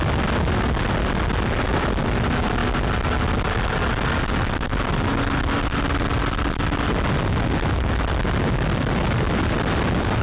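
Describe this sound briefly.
Loud, steady wind noise rushing over the microphone of a camera mounted on a moving sport bike. Beneath it the 2008 Honda CBR1000RR's inline-four engine note is faint, its pitch slowly rising and falling.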